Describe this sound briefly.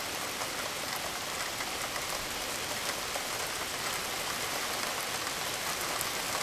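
Steady rain, an even hiss of falling rain on a surface, with a few brief louder ticks of drops.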